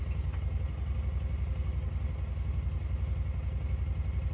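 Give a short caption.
An engine idling steadily.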